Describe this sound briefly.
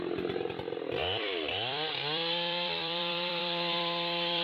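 Husqvarna 3120XP chainsaw, a big two-stroke, cutting into a rain tree's trunk.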